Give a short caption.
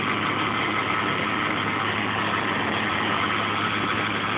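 Tractor engine running steadily under load, working a Tozamet FG-650B soil stabilizer through the ground, with the machine's noise mixed into a continuous mechanical hum.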